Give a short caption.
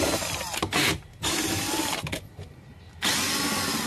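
Cordless drill/driver running in several short bursts, about five pulls of the trigger, with its whine rising and falling in pitch. It is backing out the centre screw that holds the washing machine pulsator to the gearbox shaft.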